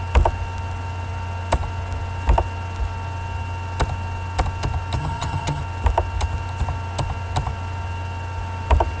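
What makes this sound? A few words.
computer mouse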